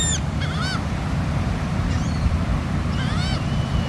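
Gulls calling: a series of short, high cries that arch and fall in pitch, some quickly repeated, over a steady low rumble of surf and wind.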